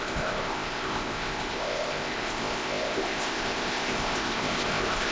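Mountain valley stream rushing steadily.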